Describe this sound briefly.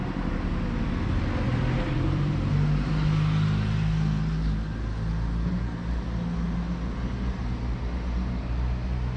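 Street traffic: cars running by, over a steady low engine rumble that swells as vehicles pass.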